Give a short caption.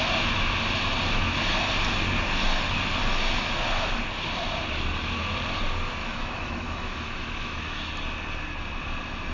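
ATV engine running while riding a trail, its note shifting a little with the throttle, with occasional short knocks and rattles.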